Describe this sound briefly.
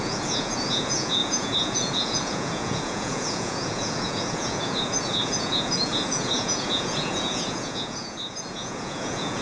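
Eurasian siskins twittering at a seed feeder: a dense run of rapid, high chirps over a steady background hiss.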